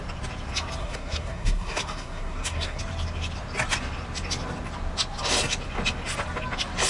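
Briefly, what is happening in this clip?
Close-miked eating: a metal fork clicking against a metal tray and broccoli being chewed, with short crisp ticks throughout.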